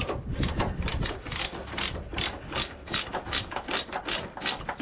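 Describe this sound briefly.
A ratchet chain binder being cranked on a trailer's tie-down chain.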